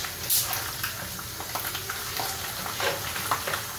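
Diced raw chicken being pushed off a cutting board into a hot frying pan of onions with a wooden spoon, then stirred: soft scrapes and clicks, with a short hiss about half a second in.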